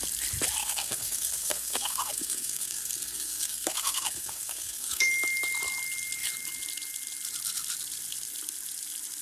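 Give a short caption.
A bathroom tap running steadily into a sink while someone brushes their teeth.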